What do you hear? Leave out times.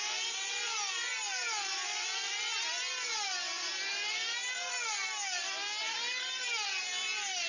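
Several F2C team-race control-line models' 2.5 cc diesel engines running flat out, a high, buzzing whine whose pitch rises and falls over and over as each model circles.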